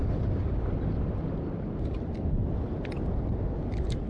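Wind buffeting the microphone, a steady low rumble, with a few faint clicks around the middle.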